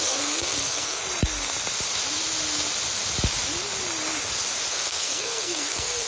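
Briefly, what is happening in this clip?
Beef steaks sizzling on a hot steel griddle plate over a wood fire: a loud, even hiss.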